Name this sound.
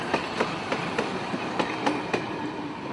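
steam train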